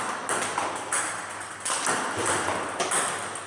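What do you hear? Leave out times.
Table tennis balls being served one after another, tomahawk serves with topspin.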